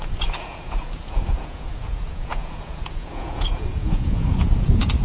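Bicycle rolling over a dirt and gravel track, with a low rumble and scattered clicks and rattles from the bike. The rumble gets louder near the end.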